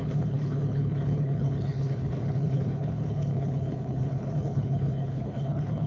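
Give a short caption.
Small boat's outboard motor running at a steady speed, an even low drone that does not change.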